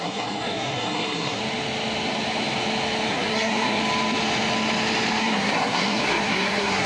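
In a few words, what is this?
train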